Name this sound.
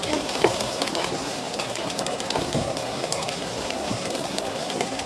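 rain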